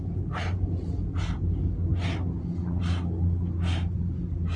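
A man's short, forceful breaths, about one every second, in rhythm with fast alternating knee lifts while holding a kettlebell, over a steady low rumble.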